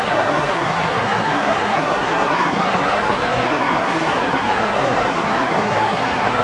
Sound effects > Natural elements and explosions
River Pöhla / Fluss Pöhla
The River Pöhla between Brettmühle and Königswalde in Germany.
rush, flowing, water, river, field-recording, rushing, flow